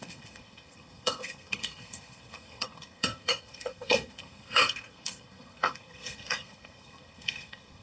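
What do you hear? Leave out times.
A metal spoon knocking and scraping inside a metal cooking pot, with irregular separate clinks.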